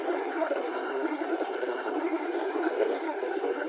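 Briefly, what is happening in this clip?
Massey Ferguson tractor's diesel engine running steadily under load, driving a rear rotary tiller through wet paddy mud.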